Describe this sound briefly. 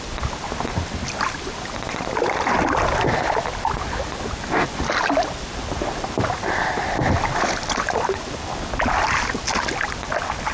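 A small inflatable boat being pushed along with a wooden birch pole.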